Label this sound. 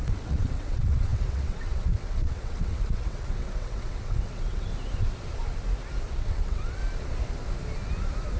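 wind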